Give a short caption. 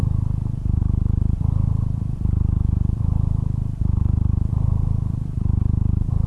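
Domestic cat purring close up.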